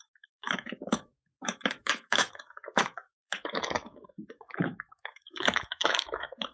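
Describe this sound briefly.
Clear plastic wrapping crinkling and crackling irregularly as it is handled and pulled at.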